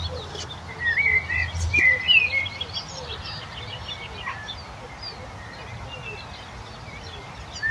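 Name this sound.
bird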